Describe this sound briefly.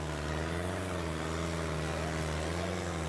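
Sonalika 750 tractor's diesel engine running hard under load.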